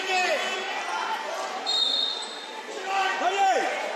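Wrestling shoes squeaking on the vinyl mat as the two wrestlers move on their feet: a few short, rising-and-falling squeaks at the start and another group about three seconds in, echoing in a large hall.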